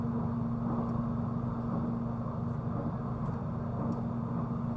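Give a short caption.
Cabin noise of the moving Soekarno-Hatta airport electric train: a steady rumble of wheels on rails with a constant low hum and scattered light clicks and knocks.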